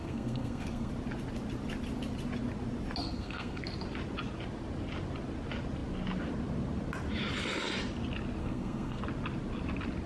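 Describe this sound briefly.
Eating sounds: a metal fork clicking on a ceramic plate now and then while pasta is twirled up, with soft chewing, over a low steady room hum.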